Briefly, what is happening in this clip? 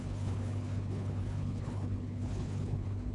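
Tour motorboat's engine running steadily under way, with water rushing along the hull and wind on the microphone; the water and wind noise swells now and then.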